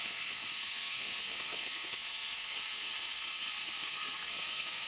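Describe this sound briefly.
Zip line trolley pulleys running along the steel cable: a steady high hiss with a faint whine that holds at one level throughout.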